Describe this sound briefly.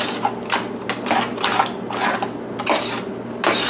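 Metal spoon stirring salsa in a stainless steel bowl.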